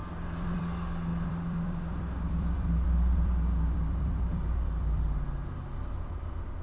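Low rumble of a passing vehicle, swelling to its loudest about three seconds in, its hum dropping slightly in pitch, then fading.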